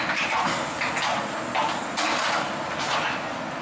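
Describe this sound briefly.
Interior door being opened, with several sharp clicks and light knocks from its handle and latch and from someone walking through.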